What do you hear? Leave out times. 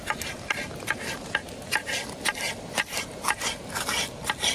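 Kitchen knife chopping a red bell pepper on a thick wooden board.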